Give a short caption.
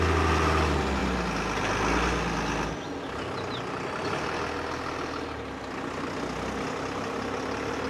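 Diesel engine of a MAN 6x6 prototype trial truck running steadily under throttle as it works through deep ruts.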